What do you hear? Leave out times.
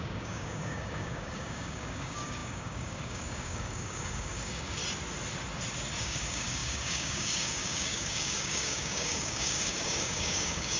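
Sydney electric double-deck trains, one a Waratah, running over the junction's points and rail joints.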